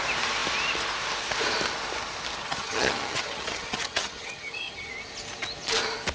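Scattered footsteps and sharp clicks outdoors over a hiss that fades, with a few short bird chirps.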